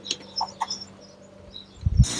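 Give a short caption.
Small birds chirping.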